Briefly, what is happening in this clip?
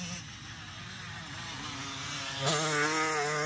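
Motocross motorcycle engine passing close at speed.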